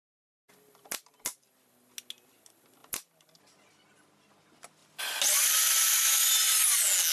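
Pneumatic nail gun firing: two sharp shots in quick succession, then a third a couple of seconds later. About four and a half seconds in, an electric mitre saw starts and runs loud, cutting a strip of white-painted wood moulding.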